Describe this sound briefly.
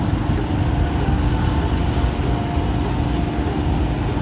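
An engine running steadily, a constant low rumble with a steady hum, such as drives the pump for the workers' floor-spraying hose.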